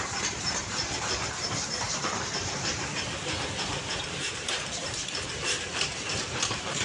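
Steady mechanical din of a running power press, with light rattling clicks that come thicker in the second half.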